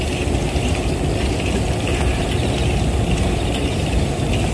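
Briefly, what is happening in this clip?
Steady wind rush on the microphone and road noise from a bicycle riding along a paved path.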